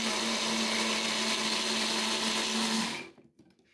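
Compact personal blender running steadily as it purées boiled apples with their cooking water. It is switched off a little over three seconds in, and the motor winds down briefly.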